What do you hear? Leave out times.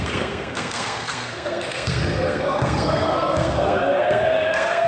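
Basketball bouncing on a hardwood court, with short high sneaker squeaks, in a large echoing hall.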